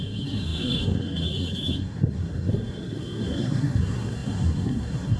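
Steady engine and road noise heard from inside an open-sided auto-rickshaw moving through city traffic, with motorcycles and cars passing alongside.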